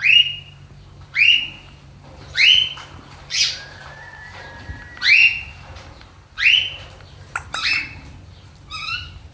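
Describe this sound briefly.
Pet parrots calling.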